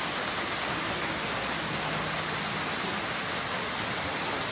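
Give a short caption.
Waterfall pouring down a steep rock face into a pool: a steady, even rush of falling water.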